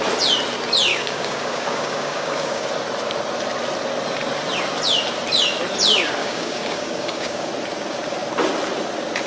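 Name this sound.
bird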